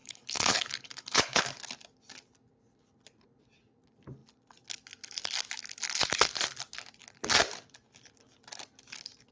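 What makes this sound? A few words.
card pack wrapper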